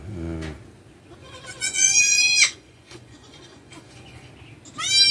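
Newborn goat kid bleating twice, two high-pitched cries each under a second long, the second rising and then falling. A fainter, brief low call comes in the first second.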